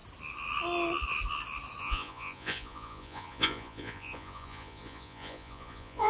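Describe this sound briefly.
Weeds being pulled up by hand from dry, stony soil.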